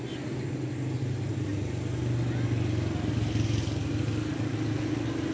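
Heavy rain hissing down on a street for a moment. Then a steady low engine hum that grows a little louder in the middle and cuts off suddenly at the end.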